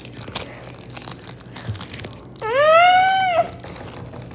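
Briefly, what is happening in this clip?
Crinkling and tearing of an ice pop's plastic wrapper being pulled open by hand.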